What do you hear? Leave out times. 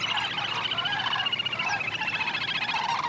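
Wetland chorus of animal calls.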